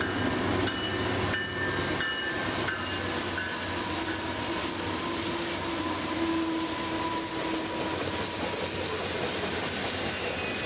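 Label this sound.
freight train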